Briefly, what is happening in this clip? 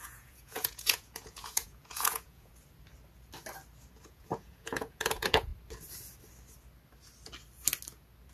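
Paper sticker sheets handled up close: irregular crisp rustles and crinkles as the sheets are fanned, flipped and laid down.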